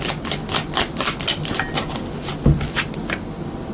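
Tarot deck being overhand-shuffled, a quick run of light card slaps about four a second that stops about two seconds in. A single low thump follows a little later.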